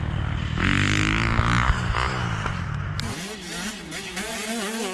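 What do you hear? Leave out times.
Onboard sound of a Husqvarna FC350's four-stroke single-cylinder engine running and revving as the bike is ridden.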